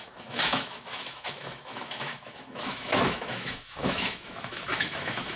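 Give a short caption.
Cardboard packaging being handled while a hard plastic tool case is worked out of its box: irregular rustling, scraping and clicking, with several sharper knocks of the plastic case.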